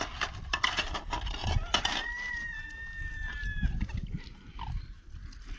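A rooster crows once in the middle, one long held call that falls slightly at the end, over the clatter of plastic and metal dishes being handled and stacked.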